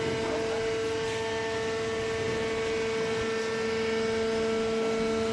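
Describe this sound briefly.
Cardboard baler's hydraulic power unit running, its electric motor and pump giving a loud, steady hum with a pitched whine.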